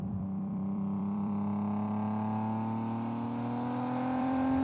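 Single-turbo 1991 Acura NSX's V6 engine accelerating in one long, steady pull. Its pitch rises gradually throughout and it grows a little louder near the end.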